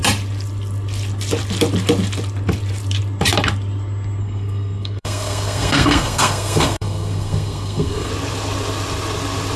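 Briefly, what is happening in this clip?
A spoon clinks and scrapes against a bowl while soaked glass noodles are stirred together with seasoning.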